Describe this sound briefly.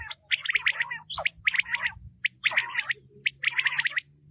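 Common quail calling over and over: clusters of short, sharp notes repeated in quick succession, with hardly a pause.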